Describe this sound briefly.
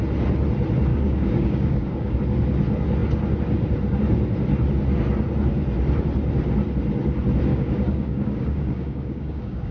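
Jayakarta Premium passenger train running at speed, heard from inside the carriage.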